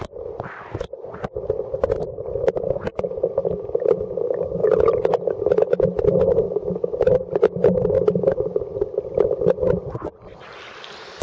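Creek water heard from a submerged camera: a loud, muffled, low rushing with frequent knocks and bumps. About ten seconds in it gives way to a quieter, even hiss of running water.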